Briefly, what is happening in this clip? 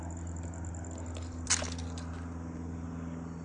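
Steady low drone of a small propeller airplane flying overhead.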